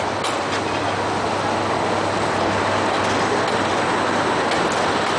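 Intercity passenger train's coaches rolling along the track, a steady rumble broken by irregular sharp clicks from the wheels passing over rail joints.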